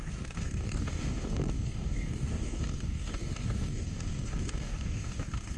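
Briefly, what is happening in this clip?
Mountain bike riding down a dirt trail: wind rumbling on the microphone over tyre noise, with frequent rattling clicks from the bike over bumps.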